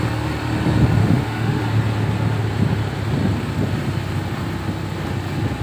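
A motor vehicle's engine running steadily while travelling along a rough forest road, with road and wind noise mixed in.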